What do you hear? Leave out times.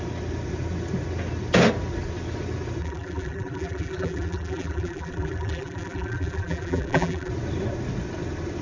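Chicken curry simmering under a glass lid in a frying pan over a steady low hum, with a few sharp clicks.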